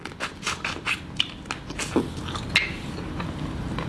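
Close-up eating sounds: wet mouth clicks and smacks, several a second, while chewing snow crab and noodles.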